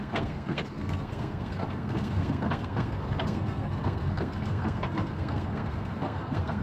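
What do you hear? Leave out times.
Kerr Stuart Wren class narrow-gauge steam locomotive heard from its footplate while under way: a steady running rumble and rattle, with scattered short clicks from the wheels and track.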